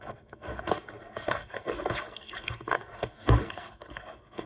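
Hands working kinetic sand in a plastic play tray: small scrapes and taps of the plastic mold and tray, with one sharp knock about three and a half seconds in.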